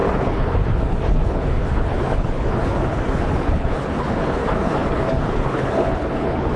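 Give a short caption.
Large container ship passing at close range: a steady low rumble and water washing along the hull, with wind buffeting the microphone. A faint hum comes and goes throughout.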